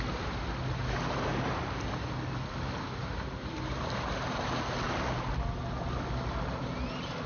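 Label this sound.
ocean waves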